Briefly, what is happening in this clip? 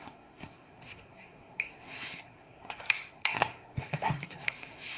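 A folded paper leaflet and a plastic blister pack on a card backing being handled.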